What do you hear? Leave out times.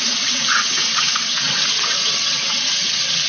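Kitchen faucet running into a stainless steel sink while dishwasher filter parts are rinsed under the stream.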